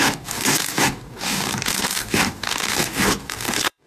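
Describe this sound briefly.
Slime worked by hand.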